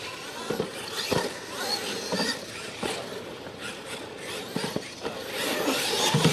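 Radio-controlled monster trucks racing on a dirt track: motor whine rising and falling with the throttle, tyres scrabbling on the dirt, and several knocks as the trucks bounce over ramps, busiest near the end.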